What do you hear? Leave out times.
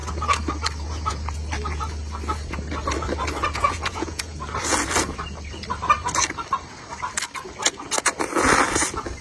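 Chickens clucking while rice noodles are slurped and chewed close to the microphone, with a few louder slurps.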